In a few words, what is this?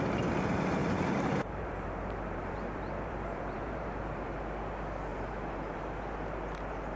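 truck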